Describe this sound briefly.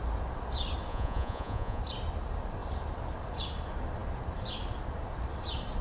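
A bird chirping over a steady low background rumble.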